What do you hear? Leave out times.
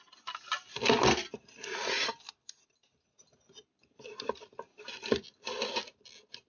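Hands handling the metal case of an old power supply and working at its circuit board.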